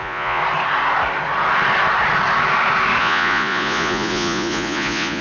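Callaway Sledgehammer Corvette's twin-turbocharged 350 small-block V8 running flat out as the car passes at high speed, loudest about one and a half to two and a half seconds in, its pitch falling after that as it draws away.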